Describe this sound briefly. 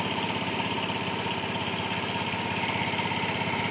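Small 8-horsepower diesel engine of a plastic baler's hydraulic power unit running steadily at idle, growing slightly louder over time.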